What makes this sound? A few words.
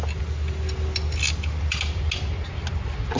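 cordless ratchet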